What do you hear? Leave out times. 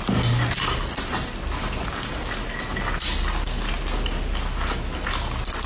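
Close-miked eating of a crisp pan-fried chive-and-egg pancake: the browned crust crackles as it is torn and bitten, with chewing and irregular small clicks and crunches.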